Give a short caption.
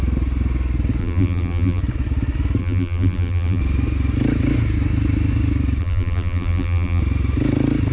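Small motorcycle engine running under way, steady throughout, with its note swelling briefly a few times.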